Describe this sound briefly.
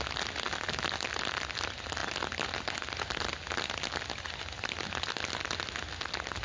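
Steady rain, with many close drops pattering and ticking on an umbrella overhead.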